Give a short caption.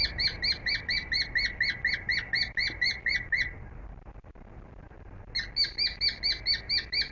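Chirping animal call.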